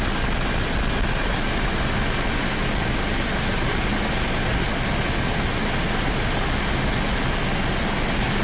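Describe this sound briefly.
Helicopter rotor and turbine noise heard from aboard the helicopter: a constant, unchanging rushing drone with a low hum and a thin, steady high whine.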